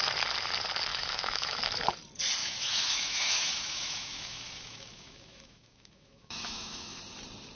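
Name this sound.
frying oil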